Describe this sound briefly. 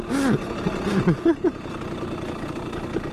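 Simson S51 Enduro's 50 cc two-stroke single-cylinder engine revving hard with a wavering pitch while climbing a slippery grass slope.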